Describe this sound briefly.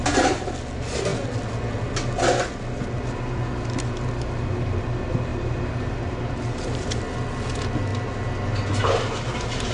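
Work noises behind a sandwich counter: scattered short clatters and rustles over a steady low machine hum.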